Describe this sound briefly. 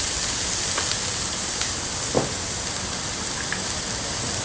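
Steady sizzling, frying sound from a toy cooking stove whose pot gives off mist.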